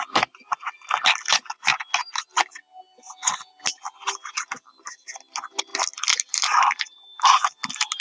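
Small cardboard trading-card box being handled and opened: crackling and rustling of cardboard, with a couple of sharp clicks, and denser rustling near the end as the flaps open and the stack of cards slides out.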